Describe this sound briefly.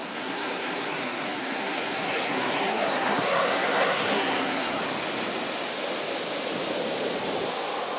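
Ocean surf breaking on a sandy beach.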